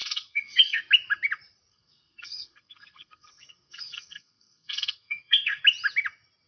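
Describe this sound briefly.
Stripe-throated bulbuls singing.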